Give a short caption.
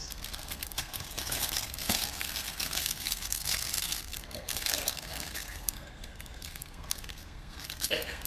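Plastic bags wrapping water-filter cartridges crinkling and rustling as they are handled, with many small crackles.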